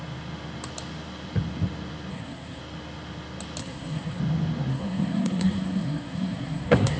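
Computer mouse button clicking: a few sharp clicks, mostly in quick pairs, a second or two apart, over a faint low hum.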